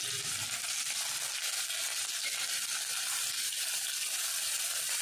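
Sliced onions and cumin seeds sizzling in hot mustard oil in a steel kadhai, a steady frying hiss, while a silicone spatula stirs them.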